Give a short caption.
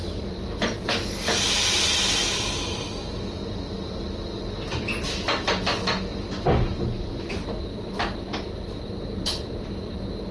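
An NS SGM Sprinter electric train running, heard from its driver's cab.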